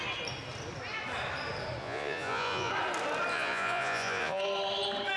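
Live basketball game sound in a large gym: a basketball dribbling on a hardwood floor and sneakers squeaking, under players' and spectators' voices.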